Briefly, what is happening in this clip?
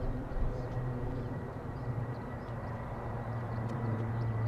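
Boeing 737-800 airliner's CFM56 turbofan engines running as the jet rolls along the runway toward a takeoff: a steady rumble with a thin high whine.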